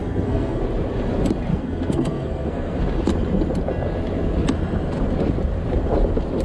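Toyota LandCruiser 79 Series driving slowly over a rocky off-road track: a steady low rumble of engine and tyres, with scattered sharp knocks and clunks as it rides over stones.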